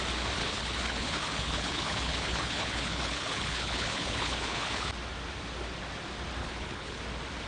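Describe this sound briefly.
Water falling and splashing into a pool from an indoor artificial waterfall.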